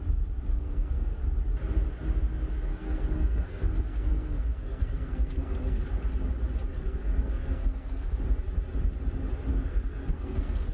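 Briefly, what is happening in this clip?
Vehicle driving along a gravel track, heard from inside the cab: a steady engine drone over a constant low rumble of tyres on gravel.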